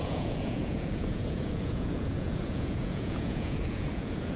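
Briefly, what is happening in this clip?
Wind buffeting the microphone over the steady wash of choppy sea, with surf breaking against rocks.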